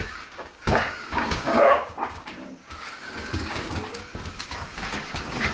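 Brittany spaniel barking in short loud bursts while going after a small remote-control car, the loudest about a second and two seconds in, with sharp clicks and knocks on a wooden floor.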